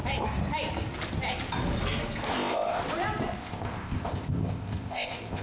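A horse galloping on arena dirt, its hoofbeats running through a barrel-racing pattern, with indistinct human voices over them.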